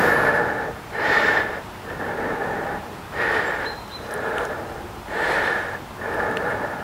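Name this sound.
breathing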